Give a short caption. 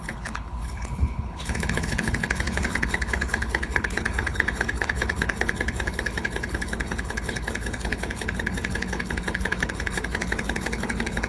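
Model Rider-Ericsson hot air engine, a 1/10-scale PM Research kit, running steadily with a fast, even mechanical clatter from its pistons and beam linkage.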